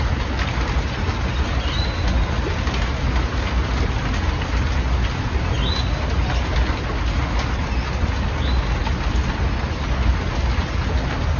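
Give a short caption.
Steady rain falling on broad monstera leaves.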